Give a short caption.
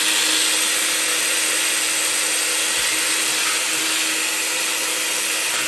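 Magic Bullet personal blender chopping peppers, onions and garlic. A quick run of clicks and rattles comes first.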